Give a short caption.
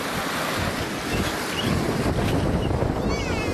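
Lake Michigan waves washing and splashing against a concrete breakwater, with wind buffeting the microphone, a steady rushing noise throughout.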